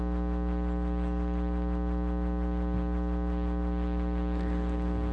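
Steady electrical mains hum with many overtones, a buzzing drone from the meeting room's microphone and sound system.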